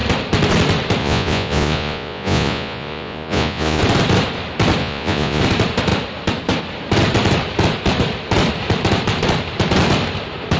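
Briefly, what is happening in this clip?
A vedikkettu fireworks barrage.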